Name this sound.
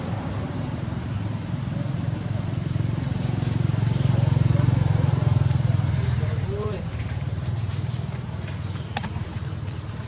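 background noise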